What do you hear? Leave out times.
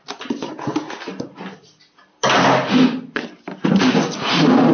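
Plastic shrink-wrap being torn and pulled off a cardboard box, in irregular rustling bursts with the box being handled.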